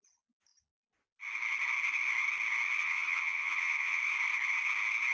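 Recorded frogs calling in a steady, dense chorus, played back by a web page. It starts about a second in and cuts off suddenly near the end.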